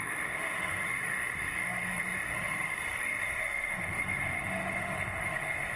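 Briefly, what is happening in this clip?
Audi 4000 quattro race car's engine heard from inside the cabin under hard track driving, the revs repeatedly rising and dropping through gear changes and corners, over steady road and wind noise. The engine was down on power, which the owner puts down to two broken pistons.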